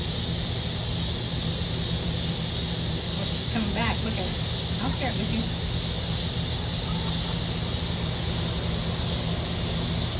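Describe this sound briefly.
Steady high-pitched insect chorus with a low hum beneath it.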